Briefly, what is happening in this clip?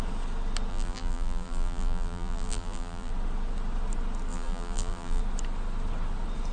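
Diesel engines of hydraulic excavators and dump trucks running: a steady low rumble.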